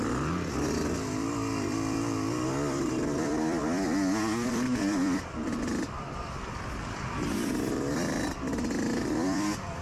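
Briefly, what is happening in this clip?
Yamaha YZ125X two-stroke single-cylinder dirt bike engine heard from the rider's position, its pitch rising and falling constantly as the throttle is worked.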